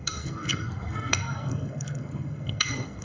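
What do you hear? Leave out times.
A metal spoon stirring flaked canned tuna and chopped red onion in a glass bowl, with irregular sharp clinks of the spoon against the glass.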